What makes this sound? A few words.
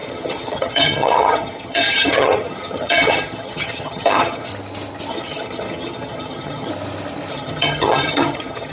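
spoon stirring pot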